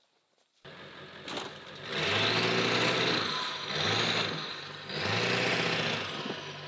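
An engine running, starting abruptly about half a second in and swelling louder three times at a steady pitch.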